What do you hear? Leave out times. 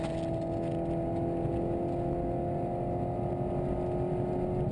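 Rally car engine heard from inside the cabin, pulling hard on a snowy stage.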